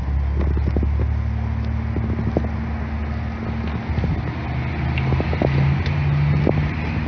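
An engine idling steadily, its low hum shifting a little about four seconds in, with a few short knocks on top.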